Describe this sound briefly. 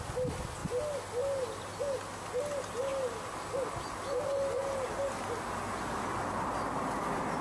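A pigeon cooing.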